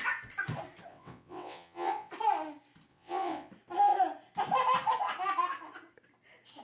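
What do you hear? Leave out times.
A toddler laughing hard in a string of short, repeated belly-laugh bursts.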